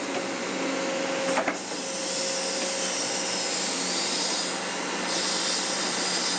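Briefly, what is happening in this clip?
Vibratory compaction bucket (Tenatsu-ō) on a 0.8 m³ backhoe, vibrating against loose soil with a fast, dense rattle as it compacts the fill.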